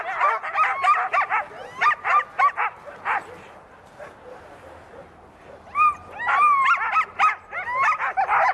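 A harnessed team of sled dogs (huskies) barking and yipping, many short high yelps overlapping. They go quiet for a couple of seconds midway, then start up again with a few longer drawn-out cries among the yips.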